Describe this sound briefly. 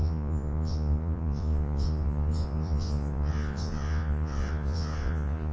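Wild birds calling: many short, high chirps scattered throughout, over a steady low rumble.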